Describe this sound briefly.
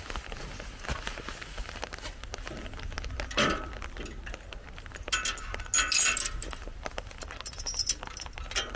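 Iron field gate and its hanging chain being handled, with scattered metallic clinks and rattles and several sharper clanks.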